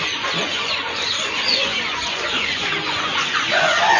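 A flock of young village chickens clucking and cheeping together in a dense, continuous chatter of many short calls. A louder, longer call comes in near the end.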